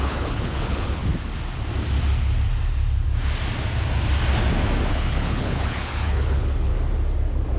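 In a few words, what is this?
ship wake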